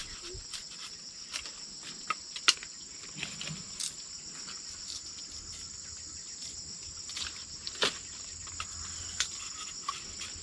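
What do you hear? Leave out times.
A steady, high-pitched chorus of insects, with frequent sharp clicks and snaps scattered through it and chickens clucking faintly now and then.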